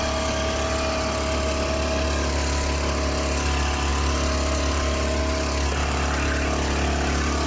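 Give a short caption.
Tractor engine running steadily at a constant speed, a low drone heard close up from the potato planter it pulls.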